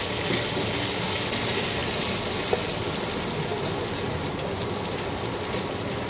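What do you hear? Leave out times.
Chicken pieces and tomato masala sizzling steadily in a frying pan as they are stirred with a wooden spatula.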